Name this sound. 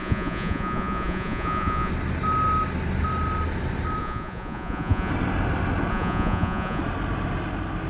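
backup alarm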